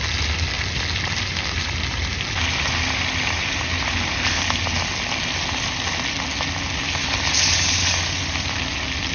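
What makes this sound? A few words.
frying food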